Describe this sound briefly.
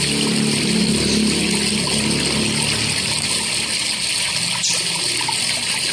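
Steady trickling and splashing of a waterfall sound, played to stimulate a caged double-collared seedeater to sing.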